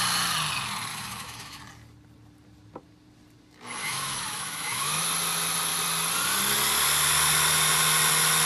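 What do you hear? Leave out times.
Hand-held electric drill drilling out a bolt snapped in a Rotax jet ski engine's manifold.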